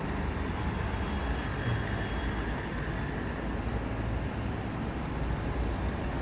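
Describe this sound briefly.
Steady background rumble and hiss, with a few faint high ticks.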